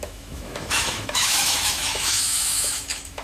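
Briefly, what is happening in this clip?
Small electric motor and gears of a toy 4x4 RC rock crawler whining in stop-start bursts as it is driven.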